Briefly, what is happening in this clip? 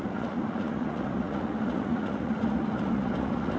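ChS2 electric locomotive standing with its train at the platform, running with a steady, even hum.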